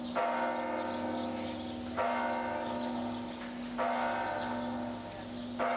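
Church bell tolling: four strokes about two seconds apart, each ringing on and fading over a steady humming tone.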